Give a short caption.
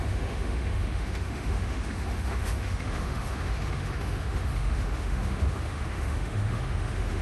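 Small stream trickling steadily, under a steady low rumble.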